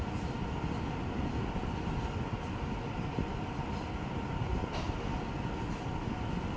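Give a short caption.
Steady low mechanical rumble with a faint hum, unchanging throughout, with a couple of faint clicks.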